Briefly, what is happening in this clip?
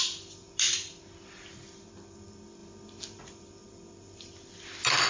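Kitchen handling sounds.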